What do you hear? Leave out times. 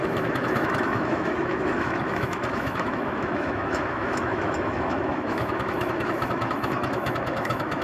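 Garden-scale 2-6-0 Mogul model locomotive running steadily along its track: a continuous mechanical running noise with a fast, fine rhythm, heard from on board the locomotive.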